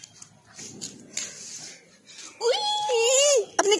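A small child's high-pitched, drawn-out whining cry lasting about a second, starting a little past halfway, after a quiet stretch.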